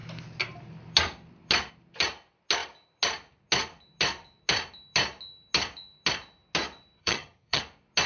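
A hand hammer strikes a red-hot steel knife bar clamped in a bench vise, bending the hot end over at the jaws into a dog leg. About fifteen steady blows come at roughly two a second, starting about a second in, some leaving a faint metallic ring.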